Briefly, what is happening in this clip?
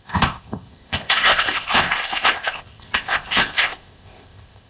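Light clicks and taps of HO scale flex track and track pins being handled and pressed into place on cork roadbed.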